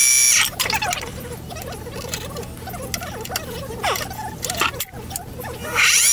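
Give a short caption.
Small benchtop wood lathe running with a steady high-pitched motor whine while a turning tool shapes a spinning cedar handle.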